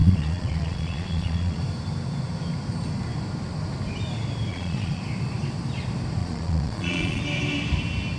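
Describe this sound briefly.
Steady distant street traffic.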